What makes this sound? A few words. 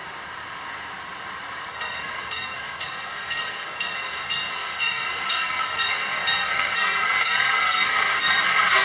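crossing bell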